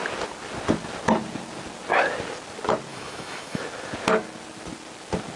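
A chrome coolant pipe being worked onto a motorcycle engine by hand: several sharp clicks and knocks as it meets the engine casing, with scraping between them.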